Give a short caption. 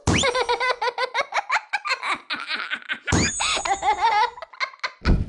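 Hard, high-pitched laughter in rapid pulses, with a few sharp thumps in between.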